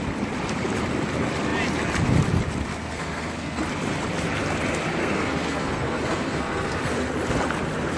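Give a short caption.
Floodwater sloshing and splashing as people wade through it waist-deep, with wind buffeting the microphone.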